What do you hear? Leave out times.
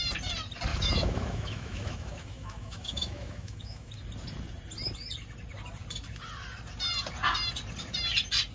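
A mixed aviary flock of small finches (owl, Gouldian and society finches) and rosy Bourke's parakeets chirping with many short, high calls, while wings flutter as birds fly to and from the feeder.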